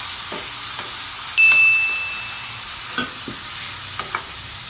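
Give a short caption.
Chopped tomatoes, onion, garlic and ginger sizzling in margarine in a stainless steel pot over medium heat, with scattered knocks of a wooden spatula stirring against the pot.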